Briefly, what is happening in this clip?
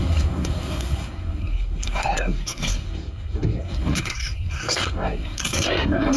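Clothes being handled on a shop rail: wooden hangers click and slide along the rail and fabric rustles.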